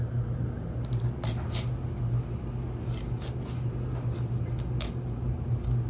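Kitchen knife cutting the stems off a fresh wasabi root on a cutting board: several sharp, crisp cuts at irregular intervals from about a second in, over a steady low hum.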